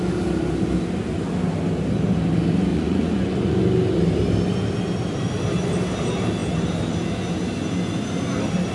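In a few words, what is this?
motor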